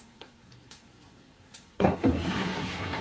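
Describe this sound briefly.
Steel tape measure being handled while measuring a wooden shelf and the floor: scattered sharp clicks and knocks of the tape and case against the shelving, with rubbing and rustling.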